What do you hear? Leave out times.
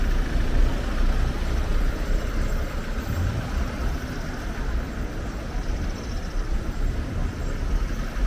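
Street ambience of a resort town, made up of a steady low rumble of road traffic with cars passing.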